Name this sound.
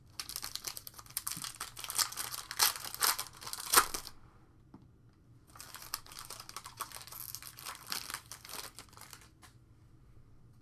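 foil wrapper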